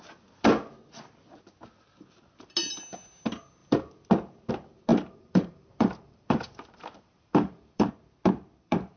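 Hammer blows driving a tire onto a wire-spoked motorcycle rim. There is a single blow, then a ringing metal clink, then a steady run of about two strikes a second.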